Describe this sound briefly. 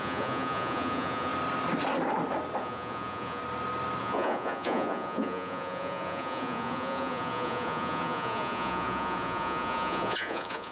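Heavy log stacker working: its diesel engine and hydraulics run with a steady whine, the pitch rising and falling as the grapple lifts a bundle of logs, with several sharp knocks and clanks of logs and steel.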